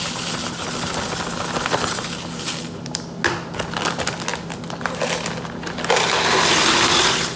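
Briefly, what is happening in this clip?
Plastic zipper storage bag crinkling and rustling as it is handled while being filled with ice and salt.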